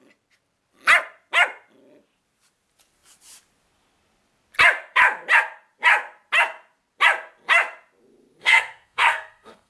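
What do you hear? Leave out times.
West Highland White Terrier puppy play-barking in high, sharp yaps. A few single yaps come first.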